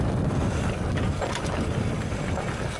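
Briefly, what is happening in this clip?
Hitway BK10S folding e-bike ridden down a rough, rocky off-road descent: tyres crunching over stones and the bike rattling and knocking over bumps.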